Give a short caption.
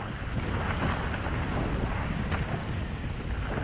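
Wind buffeting the microphone over the steady rumble of mountain-bike tyres rolling down a dirt singletrack, with a few sharp clatters from the bike over rough ground.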